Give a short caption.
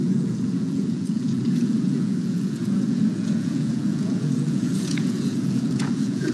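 Steady low room noise of a large parliament chamber, a dull hum with no clear voices.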